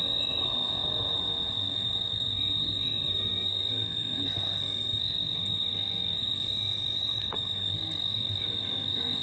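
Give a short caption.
Crickets trilling in one continuous high-pitched tone, with a faint low hum underneath.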